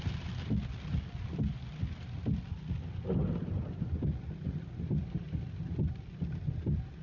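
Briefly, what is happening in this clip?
Heavy rain on a car, heard from inside through the glass.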